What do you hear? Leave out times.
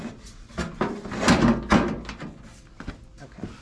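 The stainless-steel drip tray of a Nuova Simonelli Appia II espresso machine being slid and set into place, making a run of metal clatters and knocks.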